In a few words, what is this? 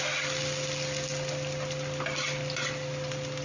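frying garlic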